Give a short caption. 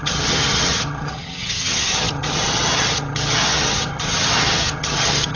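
Airbrush spraying a white base coat at about 25 to 30 PSI.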